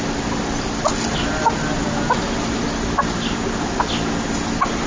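Chukar partridge giving faint, short call notes, widely spaced at first and coming quicker near the end.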